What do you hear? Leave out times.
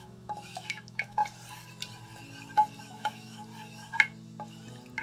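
Wooden spatula stirring a thin, still-liquid sauce in a stainless steel saucepan, scraping steadily around the bottom and sides of the pan.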